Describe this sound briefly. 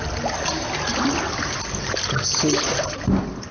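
Muddy floodwater sloshing and splashing as someone moves through a flooded room.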